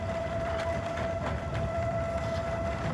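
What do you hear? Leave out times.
La Trochita narrow-gauge steam train rolling, with a low rumble and wheel clatter on the rails under one long, steady high tone from the train.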